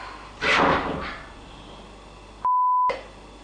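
A censor bleep: a single steady beep near 1 kHz, about half a second long, about two and a half seconds in, with all other sound muted beneath it. About half a second in there is a short, loud, noisy sound.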